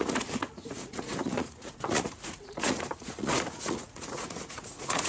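Stiff reinforced polyethylene pond liner crinkling and crackling at irregular intervals as it is pressed by hand and stepped down into the pond's corners, with a few louder crackles around the middle and near the end.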